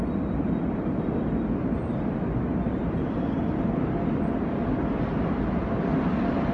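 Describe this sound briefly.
SBB passenger train departing, its coaches rolling past on the rails. The rumble grows steadily louder as the train gathers speed.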